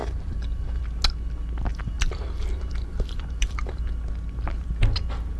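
Close-miked eating sounds: wet smacking, sucking and chewing clicks from a mouthful of ripe mango, then fingers mixing rice on a plate, with one louder knock about five seconds in. A steady low hum lies underneath.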